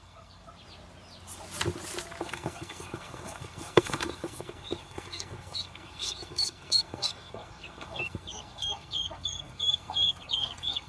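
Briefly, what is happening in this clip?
A brood of newly hatched Muscovy ducklings peeping.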